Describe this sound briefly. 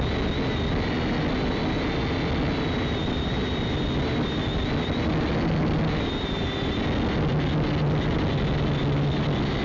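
Small toy quadcopter's motors and propellers whining steadily in flight, heard loud and close through the drone's own onboard camera microphone, the whine shifting slightly in pitch as the throttle changes.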